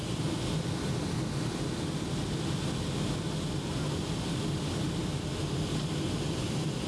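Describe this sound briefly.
Boeing 757 jet engine and airflow heard inside the cabin at a window seat beside the engine: a steady low drone with a rushing hiss above it, unchanging throughout.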